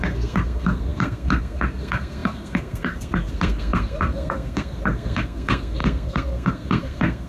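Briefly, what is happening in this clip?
Reflex ball, a small ball on an elastic cord from a headband, punched over and over with bare fists.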